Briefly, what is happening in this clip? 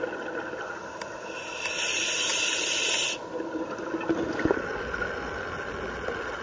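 Scuba diver breathing through a regulator underwater.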